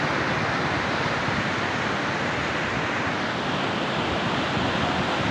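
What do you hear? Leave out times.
Muddy floodwater rushing through a swollen stream in spate: a steady, loud, even rush of turbulent water with no let-up.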